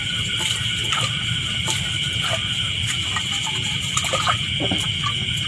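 Hands sloshing and rubbing rice in water in a metal pot, with small splashes and clinks against the pot, over a steady high chorus of night insects.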